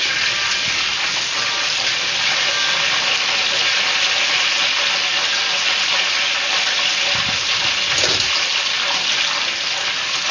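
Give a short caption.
Chicken pieces deep-frying in a wok of hot oil: a steady sizzle, with a few light knocks as the wire strainer works in the wok.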